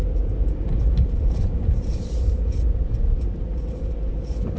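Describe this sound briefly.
Car driving slowly over a snowy, slushy road, heard from inside the cabin: a low engine and road rumble that swells and eases, with a steady hum and scattered clicks and crackles.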